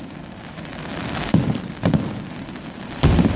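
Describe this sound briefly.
Aerial firework shells bursting in a professional display.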